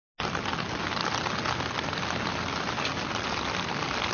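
Rain falling steadily on wet concrete: an even hiss studded with the ticks of individual drops, starting about half a second in.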